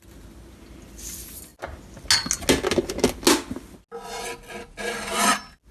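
A few sharp clacks of a wooden spoon against a stainless-steel mixing bowl, then a kitchen knife scraping along a wooden cutting board for about a second and a half, pushing minced garlic into the bowl.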